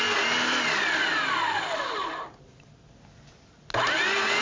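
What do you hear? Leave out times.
Electric hydraulic pump driving a hydraulic torque wrench, building pressure toward about 8,000 psi.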